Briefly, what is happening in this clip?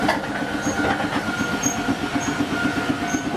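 Hankai Tramway streetcars at a station.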